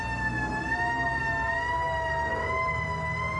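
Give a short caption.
Air-raid siren sounding.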